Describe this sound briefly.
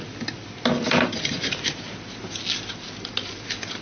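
Light metallic clicks and taps of small circlip pliers working a tiny metal circlip off a small fan.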